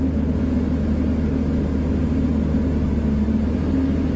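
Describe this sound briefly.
Cat 420F backhoe loader's four-cylinder diesel engine running steadily at about 2,200 rpm in neutral, its exhaust particulate filter plugged with soot.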